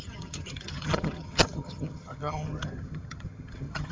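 Wind rumbling on the microphone under indistinct voices, with a few sharp clicks and one louder knock about a second in.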